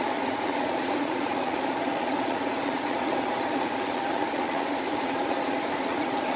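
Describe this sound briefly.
Paint-shop machinery running with a constant hum, under the steady hiss of a compressed-air gravity-feed spray gun laying down automotive basecoat.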